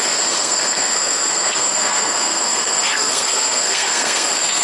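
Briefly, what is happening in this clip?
Steady, high-pitched drone of an insect chorus, holding two even pitches without a break, with a few faint clicks scattered through it.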